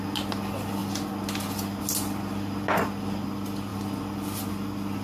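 A few light clicks and one sharp knock about three seconds in, as a pepper shaker is set down on the kitchen counter, over a steady low hum.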